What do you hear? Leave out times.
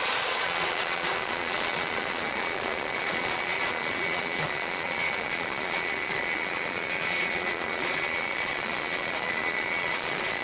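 Jet engines of a Boeing 787-9 running on the ground as the airliner taxis: a steady turbine whine over a low rumble.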